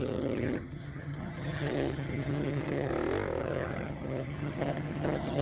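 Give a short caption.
Motocross bike engine revving hard and easing off with the throttle.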